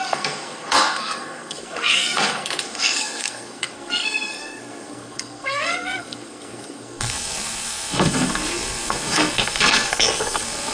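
A house cat meowing repeatedly: a series of short meows that bend in pitch, with one sharp knock about half a second in. About six and a half seconds in, the sound cuts to a noisier recording with steady background noise and a few thumps.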